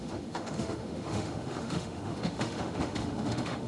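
Narrow-gauge mine tramway locomotive and open passenger cars rattling and clanking along the rails, with frequent sharp clicks over a steady rumble.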